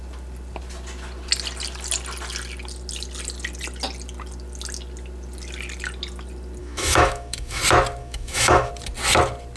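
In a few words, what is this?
tap water; knife chopping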